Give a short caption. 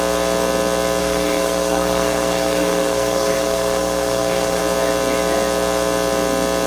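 Steady electrical mains hum, a faint buzz made of many steady tones.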